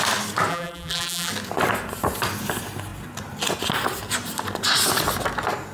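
Paper rustling and crinkling, with scattered light clicks and taps, as a paper instruction manual is picked up and its pages are handled.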